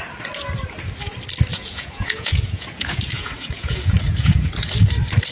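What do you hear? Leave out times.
Dry tamarind pods and dead leaves clicking and crackling as they are scooped up by hand from the ground.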